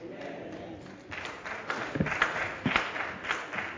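Congregation applauding: a patter of many hand claps that swells about a second in.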